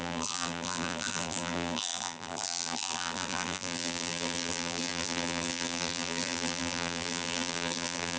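Metal spoon clinking and scraping against a tomato paste can and a large stainless stockpot while stirring thick spaghetti sauce. About three and a half seconds in, a steady rushing noise with a low hum starts and runs under the stirring.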